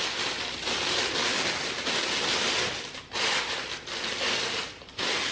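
Plastic slow cooker liner crinkling as it is shaken open and pressed down into the slow cooker's crock, in several louder rustling bursts.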